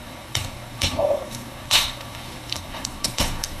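A few separate keystrokes on a computer keyboard: about six sharp clicks, spaced unevenly, as code is typed and run.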